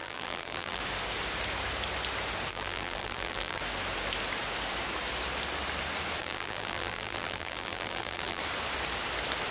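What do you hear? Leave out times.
Cutting coolant streaming and splashing over a milling machine's table and workpiece: a steady, rain-like hiss with scattered small ticks over a low hum.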